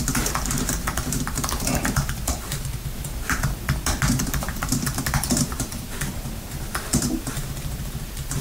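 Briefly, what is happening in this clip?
Fast typing on a computer keyboard: a faint, uneven run of keystroke clicks.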